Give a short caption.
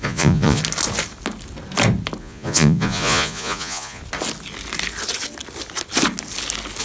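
Thick pink-and-blue slime being squeezed, folded and pressed by hand on a tabletop, giving irregular sticky crackles and sharp pops. They come in busy spells with sparser stretches between.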